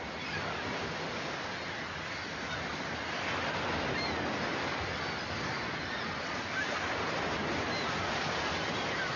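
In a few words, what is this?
surf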